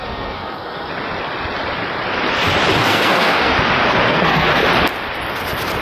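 Small waves washing up on a sandy beach, with some wind on the microphone; the surf noise swells louder midway and drops off suddenly about five seconds in.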